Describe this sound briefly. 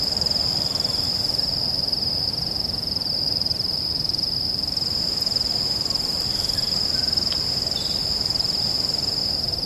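Insect chorus.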